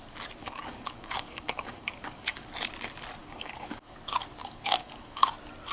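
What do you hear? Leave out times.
Two people eating saucy chicken adobo with their fingers close to the microphone: wet chewing, lip smacks and crisp bites, some into green chillies.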